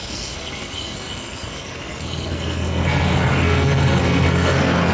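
Insects chirping, then from about two seconds in an aircraft's engine drone swells in and grows steadily louder as the plane approaches overhead.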